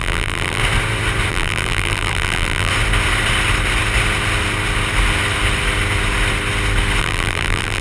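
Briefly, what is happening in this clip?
Sport motorcycle engine pulling through the gears.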